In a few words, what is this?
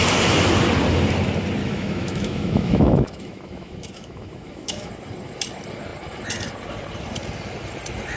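vehicle engine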